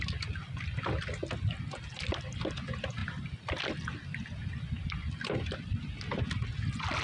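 Water sloshing against the hull of a small outrigger fishing boat, with scattered light knocks and taps as a many-hooked handline is worked in the boat. A low steady rumble runs underneath.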